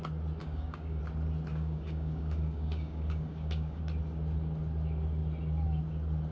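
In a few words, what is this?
rooster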